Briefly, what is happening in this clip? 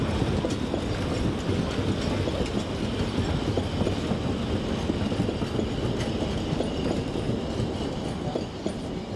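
Narrow-gauge (750 mm) passenger coaches rolling past close by, their wheels clattering steadily over the rail joints in a dense run of clicks.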